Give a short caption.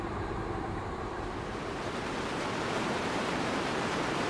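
Motorcycle and ferry travel noise.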